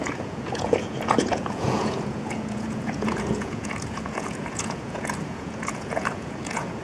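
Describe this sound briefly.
Boxer dog gnawing and chewing a Purina DentaLife dental chew stick.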